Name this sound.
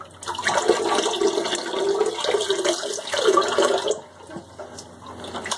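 pouring water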